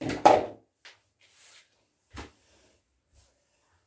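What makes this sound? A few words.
rubbing on paper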